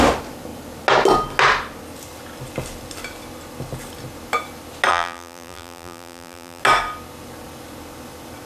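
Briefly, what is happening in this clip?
Clusters of clicks, knocks and clatter of kitchenware: a glass food-storage container with a snap-lock lid being unclipped and handled on a wooden cutting board, with dishes and utensils knocked about.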